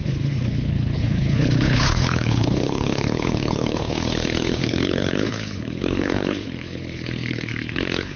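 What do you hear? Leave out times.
GasGas ES700 single-cylinder dual-sport motorcycle being ridden on a dirt trail, its engine revving and easing.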